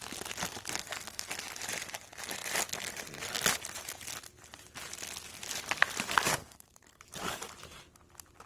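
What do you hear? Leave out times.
A plastic shipping mailer being crinkled and torn open by hand.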